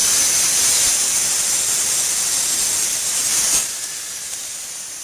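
Festool TS55 plunge track saw running and cutting through sheet stock along its guide rail, a loud steady hissing whir. The noise drops away about three and a half seconds in, with a short loud burst again near the end.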